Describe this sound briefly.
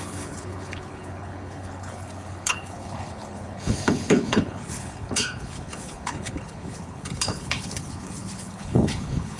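A hammer tapping a flat-blade screwdriver against a truck's front-hub bearing dust cap to work the cap loose from the hub.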